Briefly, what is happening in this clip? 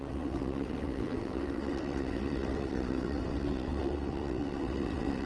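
Amtrak Auto Train's enclosed bi-level autorack cars rolling past at speed: a steady rumble and clatter of steel wheels on rail.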